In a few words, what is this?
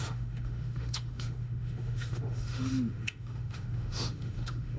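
dog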